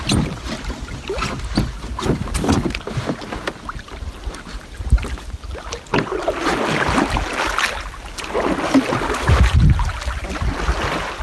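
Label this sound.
lapping water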